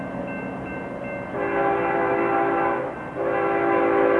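Diesel freight locomotive's multi-note air horn sounding two blasts: after a faint first second and a half, one blast of about a second and a half, a short break, then a second blast that starts a little over three seconds in and holds on.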